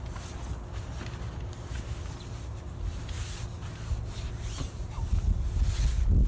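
Wind buffeting the microphone as a steady low rumble, with a background hiss that swells louder briefly about three and a half seconds in and again about six seconds in.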